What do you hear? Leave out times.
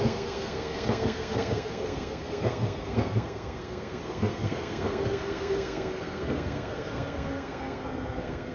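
Tokyu 5050-series electric commuter train pulling into a station and braking.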